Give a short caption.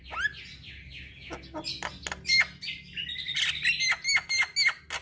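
Caged Javan myna singing: long bouts of fast chattering, repeated notes and squawks.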